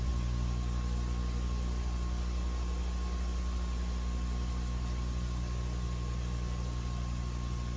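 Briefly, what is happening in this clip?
Steady electrical hum with a thin high whine and hiss, unchanging throughout. It is the noise floor of an old video recording, with no distinct race sound heard.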